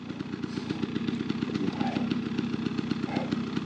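KTM 300 XC TBI's two-stroke single-cylinder engine idling with a rapid, even putter of firing pulses.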